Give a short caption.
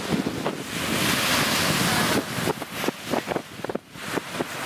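Crazy loud wind buffeting the microphone in uneven gusts.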